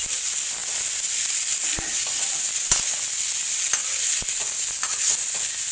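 Raw mango pieces and spices sizzling in hot mustard oil in a kadhai as they are stirred with a metal ladle. There is a steady hiss of frying, and the ladle clinks against the pan a few times.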